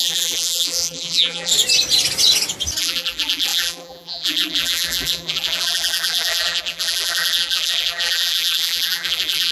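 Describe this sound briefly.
House sparrows chirping.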